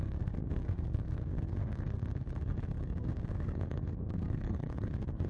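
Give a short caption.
Steady low rumble of wind on the microphone of a neck-mounted action camera.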